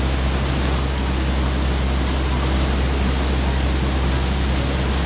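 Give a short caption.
Steady hiss of rain falling on a lake's surface, over a steady low rumble.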